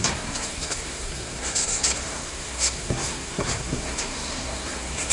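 Felt-tip marker squeaking faintly on paper in short, quick strokes, several clusters of them, as lines and zigzags are drawn.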